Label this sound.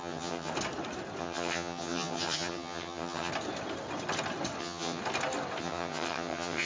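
stationary engine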